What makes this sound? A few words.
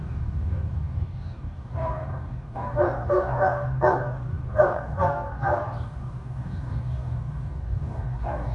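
dog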